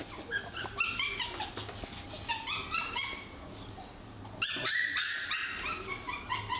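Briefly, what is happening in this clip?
Six-week-old Scottish terrier puppies whimpering and yipping.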